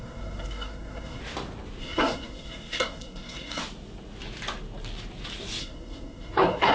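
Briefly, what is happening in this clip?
Kitchen clatter of dishes being handled: scattered light knocks and clinks over a faint ticking clock.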